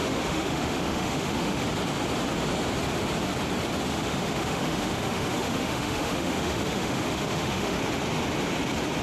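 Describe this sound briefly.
Mountain creek rushing in whitewater cascades over boulders.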